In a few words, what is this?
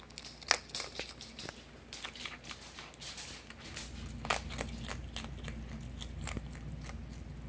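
fox eating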